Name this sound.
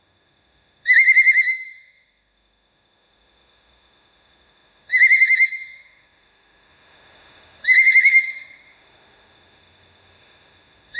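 lory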